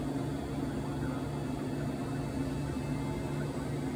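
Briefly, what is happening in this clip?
GMTK Accuracer HR1200 five-axis turn-mill machine running, a steady hum with several steady tones.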